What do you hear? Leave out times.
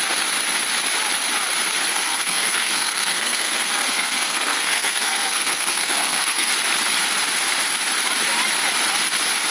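Fountain jets spraying and splashing back into the basin: a steady, unbroken hiss of falling water.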